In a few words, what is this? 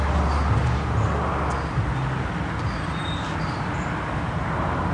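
outdoor ambience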